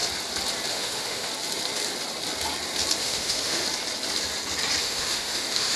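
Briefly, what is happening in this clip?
Egg frying in hot oil in a steel wok, sizzling steadily, while a metal ladle taps and scrapes against the pan.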